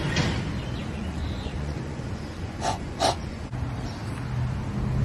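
Two short puffs of breath blown into a cupped hand, about three seconds in, to smell his own breath. A low rumble of vehicle engines from passing traffic underneath fades over the first half.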